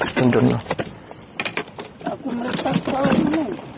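A man's voice: a short low utterance at the start, then faint murmuring, with a few short sharp clicks in between.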